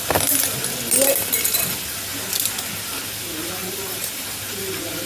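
Clicking and clinking of the plastic and metal parts of a Beyblade Burst Super Hyperion top as it is handled and fitted together by hand. A few quick clicks come about half a second in, then a denser rattle of clicks for about a second, then a single click a little later.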